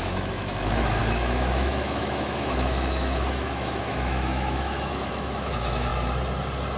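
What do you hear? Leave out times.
Mahindra 415 DI tractor's four-cylinder diesel engine running under load as the tractor climbs over a heap of manure and soil.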